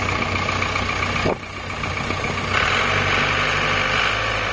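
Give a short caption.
1986 Case 580 Super E backhoe's Case 4-390 four-cylinder diesel engine running as the machine drives in tight circles. The engine note shifts up and down a few times as the load and throttle change.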